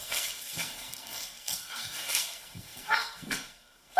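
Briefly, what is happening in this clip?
Children wrestling: faint scuffling and soft knocks.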